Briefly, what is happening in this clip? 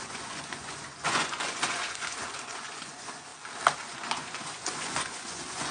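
Plastic carryout bag rustling and crinkling as it is handled, with a few sharper crackles.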